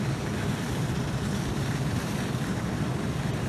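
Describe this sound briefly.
Fire engine running steadily at pumping speed, feeding the hose streams, with people's voices over it.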